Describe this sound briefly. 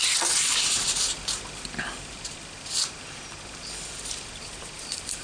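Hands working with paper and double-sided adhesive tape: a few light clicks.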